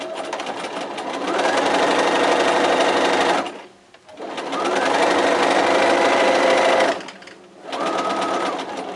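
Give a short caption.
Bernina sewing machine stitching a quarter-inch seam, running in several stretches with short stops between them.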